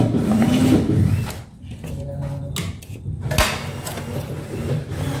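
Light knocks and clicks from handling a wooden wall-mounted cabinet during installation, with one sharp click about two-thirds of the way in. A man's voice talks briefly at the start.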